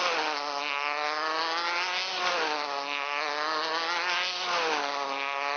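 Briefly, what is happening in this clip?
A-class flash steam tethered model hydroplane running flat out.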